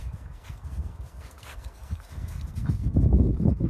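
Footfalls of dogs and people on snow, a run of irregular low thuds that grows louder near the end.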